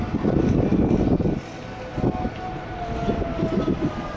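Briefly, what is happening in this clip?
Strong gusty wind buffeting the microphone on a moving chairlift.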